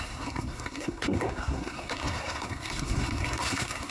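Sharp knocks against a small fishing boat's side, the loudest about a second in and two more later, over a steady low wash of water, as a hooked tuna is gaffed alongside.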